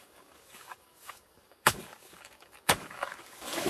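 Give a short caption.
A machete chopping into a banana plant's soft trunk.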